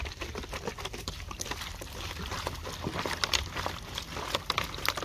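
Liquid sloshing inside two plastic bottles of rice-wash water shaken hard by hand, with many small clicks and knocks throughout. The sugar that settled at the bottom is being dissolved into the rice water.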